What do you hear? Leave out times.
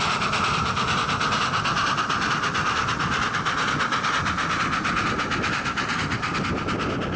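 A 5-inch-gauge live-steam model of a German class 50 (Br 50) steam locomotive running under steam, its exhaust chuffing in a rapid, steady beat.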